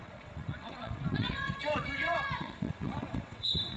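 Players calling and shouting across a football pitch, then a short, sharp whistle blast near the end, typical of a referee's whistle stopping play.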